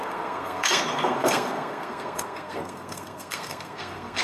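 Metal tools and parts being handled: a sharp click at the start, then two louder clanks about half a second apart half a second in, and a lighter knock near the end, as the steel drum puller is taken off the hub and the brake rotor handled.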